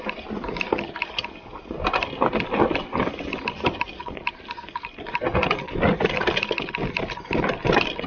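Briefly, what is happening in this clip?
Trek Roscoe 7 hardtail mountain bike being ridden down a rough trail: tyres crunching over dirt and rock with a dense, irregular rattling and clattering.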